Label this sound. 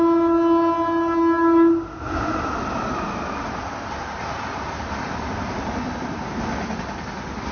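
train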